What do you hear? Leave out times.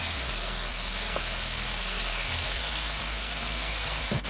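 Mixed vegetables sizzling as they fry in oil and spices in a pot, stirred with a wooden spatula, with a few sharp clicks of the spatula against the pot.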